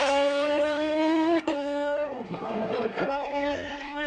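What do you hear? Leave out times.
Race car engine running hard at high revs up a hill-climb course. Its pitch climbs under acceleration and drops sharply at each gear change, several times over.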